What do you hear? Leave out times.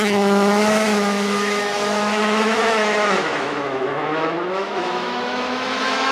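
Hyundai i20 Coupe WRC rally car's 1.6-litre turbocharged four-cylinder engine at speed on a gravel stage, its revs climbing and dropping over and over with gearshifts and lifts.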